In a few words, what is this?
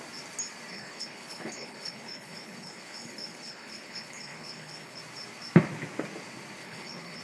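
cricket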